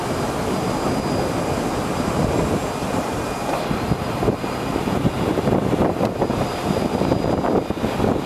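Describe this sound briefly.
Sugar factory cane-preparation machinery running: a loud, steady industrial din from the cane carrier and cane knives shredding cane, with a faint high whine over it.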